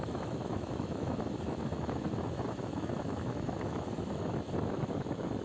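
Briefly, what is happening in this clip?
Honda CG Titan 125 KSE's single-cylinder four-stroke engine running steadily under way, mixed with a constant rush of wind over the handlebar-mounted phone's microphone.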